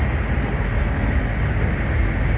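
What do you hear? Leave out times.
Steady low rumble of idling truck engines.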